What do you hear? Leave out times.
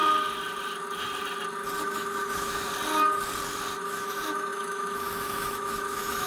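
Electric wood lathe running with a steady whine while a turning tool cuts the inside of a spinning wooden bowl, giving a continuous scraping hiss of shavings being peeled off, with a few brief louder scrapes.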